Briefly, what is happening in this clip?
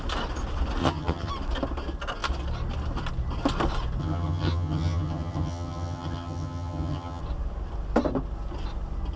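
Off-road vehicle's engine running at low speed over a rough dirt track, heard from inside the cabin.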